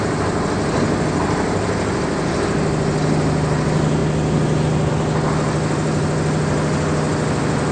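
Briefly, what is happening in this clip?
Hydraulic concrete mixer with hopper and hoist running.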